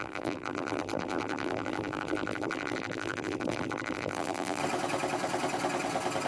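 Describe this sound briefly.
Treadle-driven scroll saw cutting steel plate with a thin blade, an oil-lubricated cut: a fast, even chatter of the reciprocating blade and treadle mechanism.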